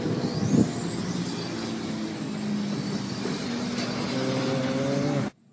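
Radio-controlled cars running on a track, their motors whining and rising in pitch again and again as they accelerate, over a steady lower hum. The sound cuts off suddenly near the end.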